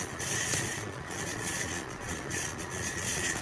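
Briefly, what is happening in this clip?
Flat metal spatula scraping and stirring garlic cloves, chillies and whole spices frying in mustard oil in a kadhai on a slow flame, with a faint steady sizzle.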